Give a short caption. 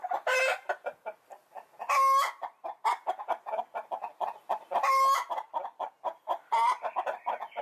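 Hens cackling.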